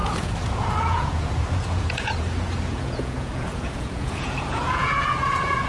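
Japanese quail (Coturnix) calling softly: a short call about half a second in, then a quick run of three or four sharp high peeps about one and a half seconds in, and a longer trilling call of about a second and a half starting about four and a half seconds in, over a low steady hum.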